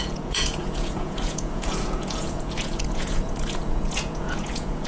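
A metal spoon stirs a wet chickpea-and-yogurt mixture in a glass bowl, giving soft irregular wet mixing sounds and small clicks of the spoon against the glass. The two sharpest clicks come right at the start, about half a second apart.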